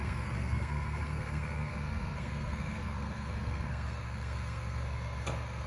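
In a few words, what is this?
tractor engine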